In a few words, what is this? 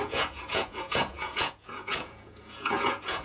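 wood rasp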